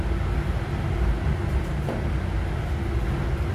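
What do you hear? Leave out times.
Steady low rumble and hum of the spray booth's ventilation running throughout.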